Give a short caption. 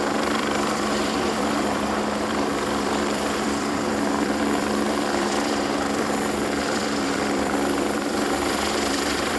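Kawasaki BK117 twin-turbine helicopter hovering close by, with its rotor and engines making a steady, unchanging drone.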